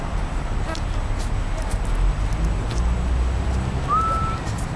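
Outdoor city background: a steady low rumble of street traffic, with a few faint clicks about a second in and one short whistle near the end that rises and then holds.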